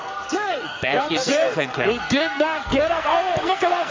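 A man's raised voice calling out in quick, arching phrases, with a few sharp knocks mixed in.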